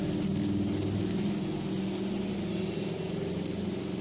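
A steady low hum like a running motor, loudest in the first second, with faint light crinkling of a thin plastic bag being handled.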